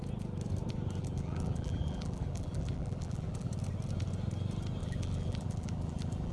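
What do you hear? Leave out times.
Motorcycle engines running steadily with wind noise, over the quick clatter of running bulls' hooves on the tarmac road, with people's voices in the mix.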